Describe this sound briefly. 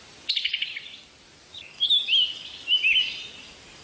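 Recorded calls of several small wild birds spliced together: a changing run of chirps, whistled notes and fast rattling trills that switches abruptly from one bird to the next. It is played as a lure call for trapping small birds.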